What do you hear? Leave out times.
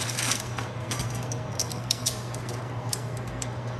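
Cardboard box of plastic spoons being opened and handled.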